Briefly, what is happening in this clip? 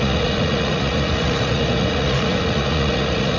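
Steady machine hum with a constant mid-pitched tone, like a fan or blower running, with a few faint ticks of small parts being handled.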